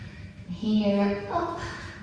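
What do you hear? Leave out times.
A woman's breathing and short voiced sounds of effort as she holds a yoga leg-lift, with hissing breaths between them.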